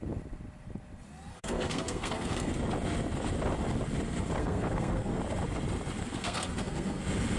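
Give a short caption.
2004 IHI 45NX mini-excavator running as its boom, arm and bucket are worked.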